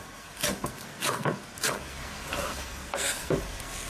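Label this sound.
knife chopping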